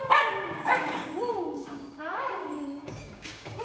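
A puppy yipping: a run of short, high, rising-and-falling barks, about two a second.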